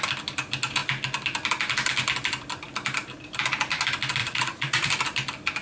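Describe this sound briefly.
Fast typing on two mechanical keyboards with linear switches.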